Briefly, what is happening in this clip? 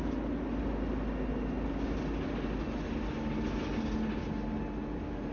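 Alexander Dennis Dart single-decker bus heard from inside the saloon while it drives: a steady engine and drivetrain drone with heavy low rumble, its pitch drifting slightly as the speed changes, and occasional knocks and rattles from the body.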